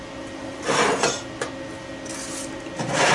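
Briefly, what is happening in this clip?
Scattered metal clanks and knocks as a stainless steel exhaust pipe and tools are handled on a steel welding table, over a steady machine hum.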